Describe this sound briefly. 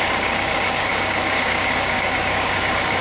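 Sawmill machinery running steadily, with a constant high-pitched tone over a mechanical drone.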